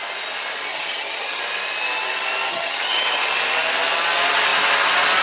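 Cheerson CX-20 quadcopter's four brushless motors and propellers spinning at idle, a steady whir with a whine that rises slowly in pitch. All four motors now run together, showing that the faulty ESC board has been fixed by replacing it.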